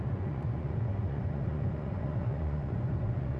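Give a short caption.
Ford Focus Mk1 1.6 16v four-cylinder engine held at about 6000 rpm near top speed, heard inside the cabin as a loud, steady drone mixed with road and wind noise, while the car slowly gains speed toward 200 km/h.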